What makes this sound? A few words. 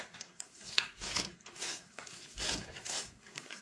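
slime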